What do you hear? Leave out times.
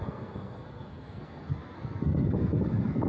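Steady outdoor road-traffic noise with a low engine hum underneath.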